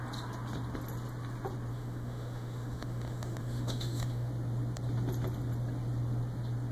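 A cat playing under a curtain: light patter and scattered clicks of its paws and claws on carpet and curtain fabric, the loudest click about five seconds in, over a steady low hum.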